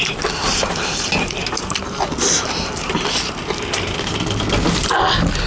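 Hands mixing and scooping a crunchy noodle chatpate mix on metal plates: a steady crackly rustle with many small clicks, and one louder rustle about five seconds in.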